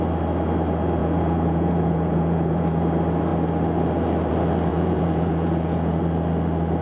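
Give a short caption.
Cabin noise of a Saab 340B's twin General Electric CT7-9B turboprops in flight: a steady low drone with a constant higher tone over rushing air.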